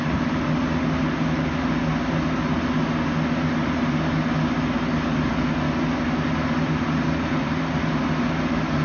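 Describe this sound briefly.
Steady mechanical hum: a low two-tone drone with a faint hiss over it, unchanging.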